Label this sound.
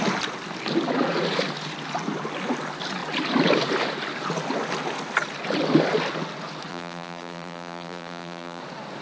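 kayak paddle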